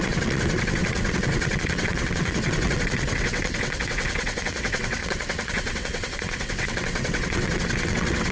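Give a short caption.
Helicopter in flight heard from on board.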